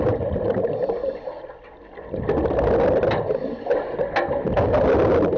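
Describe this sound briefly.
Scuba regulator breathing underwater.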